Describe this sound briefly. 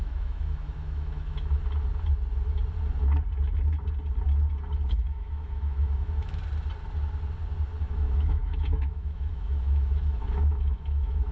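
ATV engine running while riding, over a heavy, constant low rumble.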